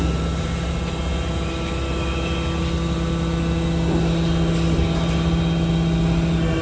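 BYD electric garbage truck running at close range: a steady electric hum made of several steady tones over a low rumble.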